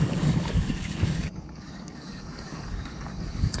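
Wind buffeting the camera microphone over open water, with a low steady rumble; louder for the first second and a half, then quieter.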